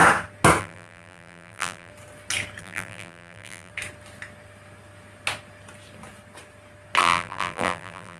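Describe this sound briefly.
Raw eggs tapped against a glass bowl and broken into it: a series of sharp knocks and clicks.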